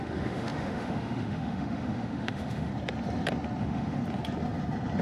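Steady low hum inside a parked car with its engine idling, with a few faint ticks scattered through.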